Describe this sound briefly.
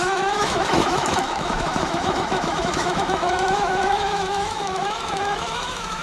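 Electric motor and gear train of an Axial Early Bronco RC crawler whining as it drives, the pitch rising and falling with the throttle.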